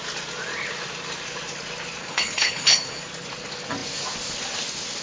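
Steel wheel nuts and lug wrench clinking as a car wheel's nuts are taken off by hand: a few sharp metal clinks that ring briefly a little past halfway, and a single knock about a second later, over a steady hiss.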